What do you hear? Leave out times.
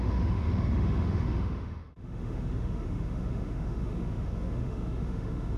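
Helicopter cabin noise in flight: a loud, steady drone of rotor and turbine with heavy low-pitched rumble and a few steady whining tones.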